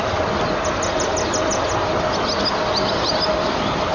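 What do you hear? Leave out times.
An E493 series train coupled to an EF64 electric locomotive pulls slowly away, giving a faint, steady hum and rumble.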